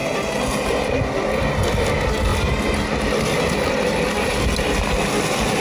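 Anthbot Genie 600 robotic lawn mower running across long grass, its drive and blade motors going with a steady noise of cutting, over an uneven low rumble.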